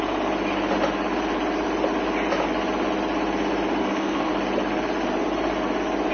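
Steady electrical or mechanical room hum with several even tones, with faint scratches of a marker writing on a whiteboard.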